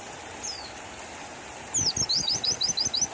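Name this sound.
white-eye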